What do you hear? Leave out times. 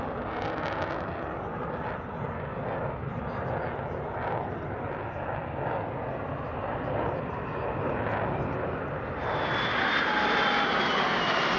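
F-22 Raptor's twin Pratt & Whitney F119 turbofans in full afterburner ripping past, very loud.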